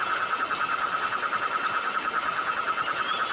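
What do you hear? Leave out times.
A chorus of calling animals.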